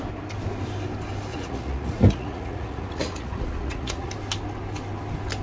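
Close-up chewing and mouth clicks as a man eats boiled chicken, a few short wet clicks over a steady low hum, with one louder thump about one and a half seconds in.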